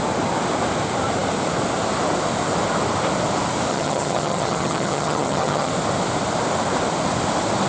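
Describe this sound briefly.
Steady rushing noise of the Düden waterfall falling about 40 m off a sea cliff into the sea, with white water churning where it lands.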